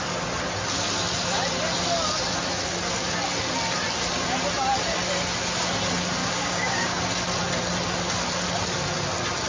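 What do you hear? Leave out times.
Meat cutlets sizzling in oil on a flat-top griddle, a faint steady frying hiss with a low, even hum underneath.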